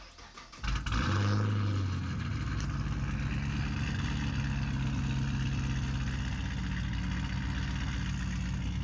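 Pontiac G8 GT's V8, fitted with longtube headers and a straight-pipe exhaust, cold-started: a brief crank, the engine catches about half a second in with a loud flare of revs, then settles into a steady, loud fast idle.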